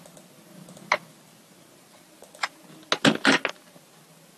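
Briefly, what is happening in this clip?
Typing on a computer keyboard.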